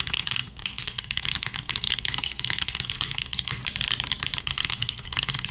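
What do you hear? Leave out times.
Continuous typing on a Cannonkeys Brutal60 mechanical keyboard with lubed TKC Kiwi tactile switches, an FR4 plate, polyfill dampening and GMK keycaps.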